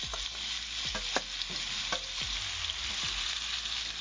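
Zucchini cubes, marinated in adjika, paprika, garlic and oil, hitting a large pan of hot sunflower oil and sizzling steadily. Scattered clicks and knocks come as the pieces drop in and a wooden spatula stirs them.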